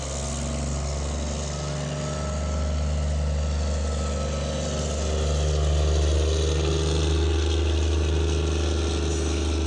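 Diesel locomotive engine running with a steady low drone as it hauls passenger coaches past, growing louder about six seconds in as the locomotive draws level.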